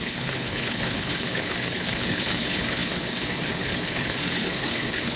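Small live-steam toy engine with an oscillating brass cylinder, a "rocker" engine fed with steam from a Jensen boiler, running steadily. Its fast working beat sits under a constant high hiss of steam.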